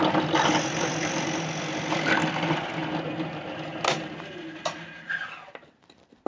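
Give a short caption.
Drill press running and boring a 10 mm hole through a laminated coloured-plywood blank, its motor humming steadily under the cutting noise.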